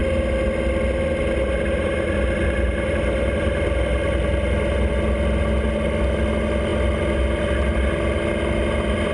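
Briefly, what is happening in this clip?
Motorcycle engine of a sidecar outfit running at road speed, its note climbing slowly.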